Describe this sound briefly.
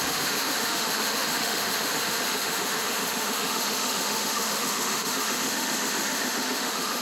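Vladimirets T-25A1 tractor's air-cooled two-cylinder diesel engine idling steadily, with an even, unchanging beat.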